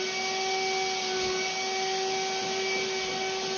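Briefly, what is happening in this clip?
Mattress-cleaning vacuum machine running steadily with a motor whine, air hissing through the hand nozzle as it is drawn over the mattress.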